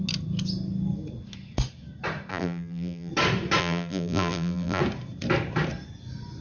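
A sharp metallic click, then about eight short rasping strokes of a socket ratchet wrench tightening a motorcycle's oil drain bolt back in after the old oil has been drained.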